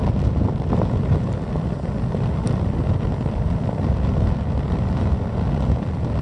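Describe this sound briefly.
Wind buffeting the camera microphone: a loud, gusting low rumble with no clear engine note in it.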